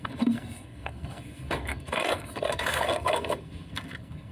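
Plastic toy vehicles knocking and scraping as they are handled and set down: a sharp click about one and a half seconds in, then a short run of clattering scrapes.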